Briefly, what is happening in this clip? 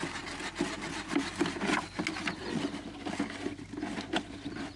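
A knife point cutting and scraping through a large thin plastic water bottle: irregular crackling and scratching of the plastic, with sharp clicks and knocks as the bottle is handled.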